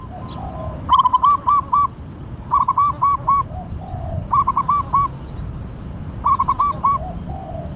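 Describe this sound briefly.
Zebra dove (perkutut) singing.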